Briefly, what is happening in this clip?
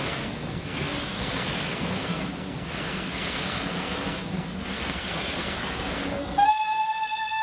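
Steam locomotive pulling a train away.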